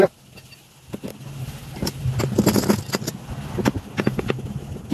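Small pieces of wood knocking and clicking irregularly as they are handled on a workbench, after a short pitched sound at the very start.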